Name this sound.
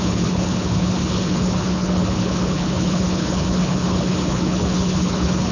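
machine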